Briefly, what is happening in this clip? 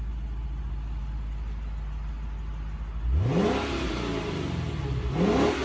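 The 2016 Lexus GS F's 5.0-litre V8, heard at the quad exhaust tips, idling steadily and revved in short blips.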